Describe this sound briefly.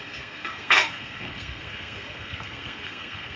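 Steady hiss of rain, with a few brief knocks.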